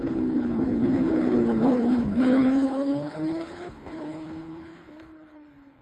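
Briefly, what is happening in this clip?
Single-seater hillclimb racing car's engine passing close through a bend. Its note sinks as the car comes through the corner.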